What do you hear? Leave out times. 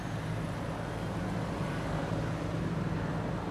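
Steady street traffic noise with vehicle engines running, a continuous low rumble.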